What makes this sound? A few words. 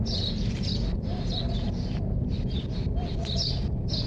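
bird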